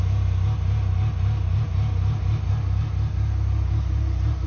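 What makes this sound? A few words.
excavator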